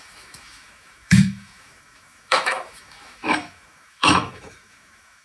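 Four sharp knocks over about three seconds, the first and last the loudest: a gin bottle's cork stopper being pulled and set down, and a stemmed coupe glass being put down on the bar top.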